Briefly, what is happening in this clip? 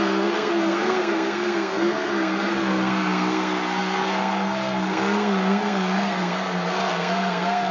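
Super modified 2WD pulling truck's supercharged engine at full throttle under load as it pulls the sled.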